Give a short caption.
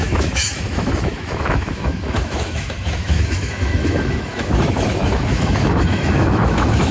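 Empty grain hopper cars of a freight train rolling past, the wheels clacking and rattling steadily over the rail joints.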